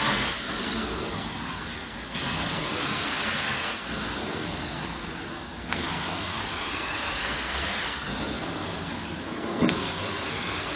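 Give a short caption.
Carpet extraction wand drawing a steady suction hiss as it is pulled across carpet, with a sharper spray hiss that switches on and off stroke by stroke.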